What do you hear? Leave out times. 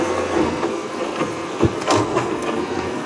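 Open safari vehicle's engine running as it drives along a rough dirt track, a steady hum with a wavering pitch.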